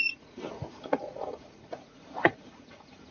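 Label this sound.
unicycle beeper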